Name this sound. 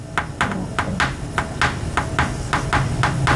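clicks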